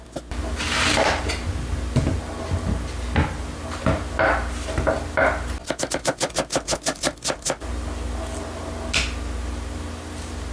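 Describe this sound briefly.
Kitchen knife chopping ingredients on a cutting board.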